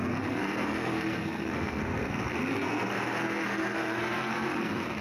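Modified off-road pickup truck's engine revving hard as it drives the dirt course, its pitch rising and falling with the throttle.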